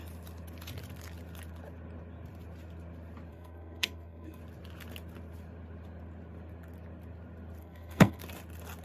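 Plastic binder sleeve pages rustling and crinkling as they are turned, with two sharp clicks, about four and eight seconds in, the second the louder, over a low steady hum.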